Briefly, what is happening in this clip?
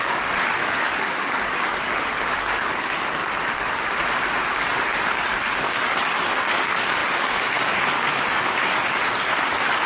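Audience applauding, a long, steady, unbroken round of clapping.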